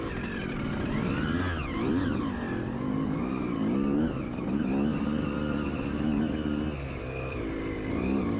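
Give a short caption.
Two-stroke enduro dirt bike engine being ridden over rough ground.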